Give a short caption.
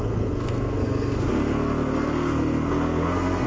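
Single-cylinder dual sport motorcycle engine running as the bike rides along a dirt trail, its note rising and falling with the throttle.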